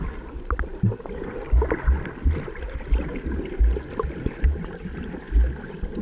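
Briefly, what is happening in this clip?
Water sloshing and gurgling as heard through a GoPro's underwater housing, with many irregular knocks and low thumps as the camera is handled in the current.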